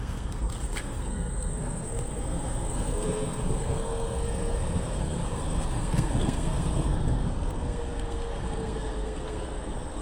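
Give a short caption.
Riding an electric scooter: wind on the microphone and the wheels rumbling over the pavement.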